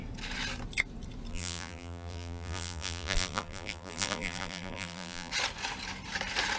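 Paper food packaging crinkling and rustling as it is handled, with irregular sharp crackles in several bursts.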